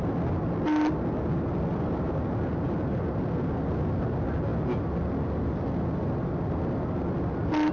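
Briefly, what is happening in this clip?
Steady road and engine noise of a police cruiser driving at highway speed during a pursuit.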